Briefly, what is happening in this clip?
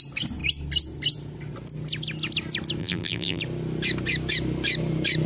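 Young long-tailed shrike singing a rapid, varied run of sharp chirps and fast rattling trills, reproducing the mimicked phrases it has learned from master recordings.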